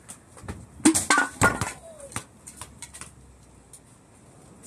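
Soccer ball kicked and hitting hard surfaces: a dull thud at the start, then two sharp hits about half a second apart less than a second in, followed by a brief vocal sound and a few faint scuffs and taps.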